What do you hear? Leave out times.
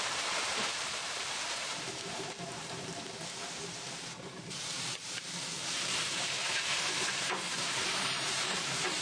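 Beef patties sizzling on a hot flat-top griddle, a steady frying hiss.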